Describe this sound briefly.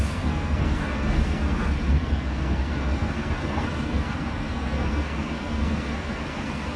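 Sheffield Supertram running along street track, heard from inside the passenger car.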